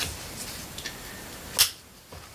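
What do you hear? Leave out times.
Light rustling and scraping of folded cardstock Foldscope parts being handled and slid together.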